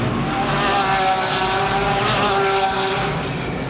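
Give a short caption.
Closed-cockpit sports racing cars passing at speed, several engines running hard with their pitch shifting as each car goes by. They come in three waves.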